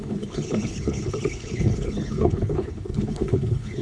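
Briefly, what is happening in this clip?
Water lapping and splashing against a plastic fishing kayak's hull on open ocean.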